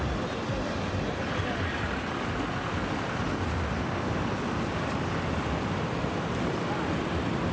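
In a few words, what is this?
ambient noise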